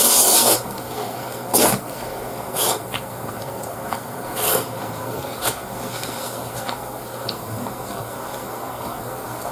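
A man eating with a wooden spoon: a loud, noisy mouth sound about half a second long as a spoonful goes in, then a sharp short noise and a few fainter mouth and spoon noises over a low room hum.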